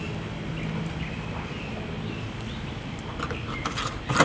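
Low, steady background noise, then a sharp plastic click about four seconds in as the fuel cap goes back onto the Generac iQ3500 generator's tank.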